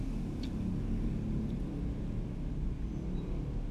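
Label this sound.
spoon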